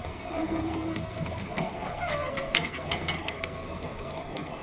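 Small plastic toy utensils clicking and tapping against a plastic toy pot: a few sharp, light clicks over a faint steady hum.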